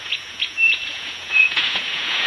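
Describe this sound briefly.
Birds calling with short, high whistled notes and quick chirps, over a steady outdoor background.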